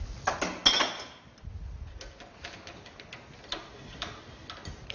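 Metal clicks and clatter from a hand-crank pasta machine being handled as its cutting attachment is set up. There is a louder clatter with a brief metallic ring about a second in, then scattered light clicks and taps.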